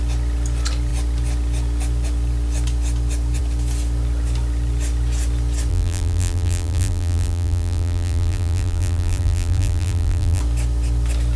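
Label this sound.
pencil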